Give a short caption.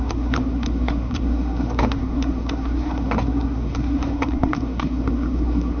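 Baby cottontail rabbit suckling formula from a rubber nipple on a syringe, making soft, irregular little clicks and smacks. A steady low hum runs underneath.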